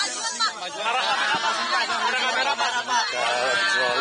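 Overlapping chatter of a crowded press scrum: several voices talking at once, none clear enough to make out.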